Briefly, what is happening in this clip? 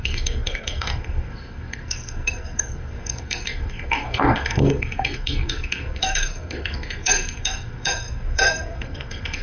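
Metal spoon beating eggs in a cut-glass bowl.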